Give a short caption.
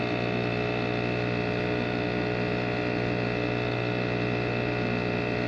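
British Seagull two-stroke outboard motor running steadily, pushing the small boat along under way, with water noise from the hull.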